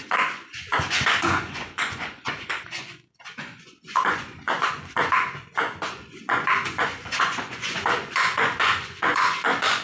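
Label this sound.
table tennis ball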